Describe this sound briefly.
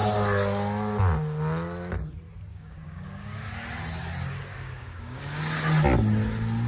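Several performance cars accelerating hard away one after another, each engine revving up through the gears with a drop in pitch at every shift.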